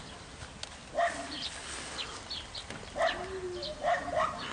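A dog barking repeatedly, short barks about a second apart that come faster near the end, with small birds chirping.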